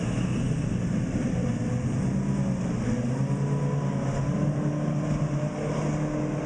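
Honda four-stroke outboard motor on a small race boat running at speed, a steady drone whose pitch wavers at first and then holds even about halfway through.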